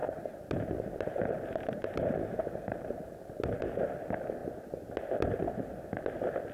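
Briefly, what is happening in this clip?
Many fireworks going off at once: a continuous rumble of far-off bursts with frequent, irregular sharp bangs and crackling.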